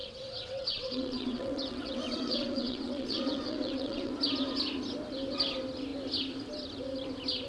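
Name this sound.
rooster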